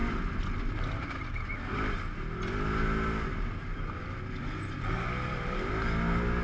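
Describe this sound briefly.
Polaris RZR XP1000's parallel-twin engine heard on board, revving up and falling back again and again as it is driven hard.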